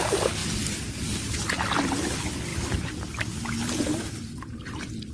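Shallow muddy field water sloshing and splashing with scattered small drips, stirred by a person moving through it, easing off near the end.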